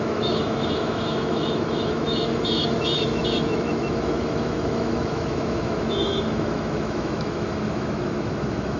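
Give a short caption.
Heavy goods truck's diesel engine running at low speed, a steady low drone, with other road traffic passing.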